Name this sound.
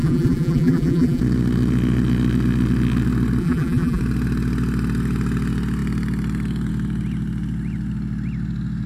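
airplane engine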